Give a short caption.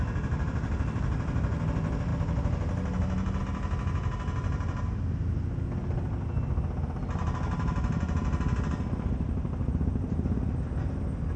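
Steady outdoor background noise, heaviest in the low end, with a faint steady machine hum.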